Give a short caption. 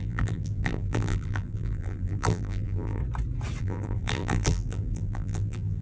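Replacement HP 15 laptop keyboard clicking as hands press down across its keys to seat it in the palm rest.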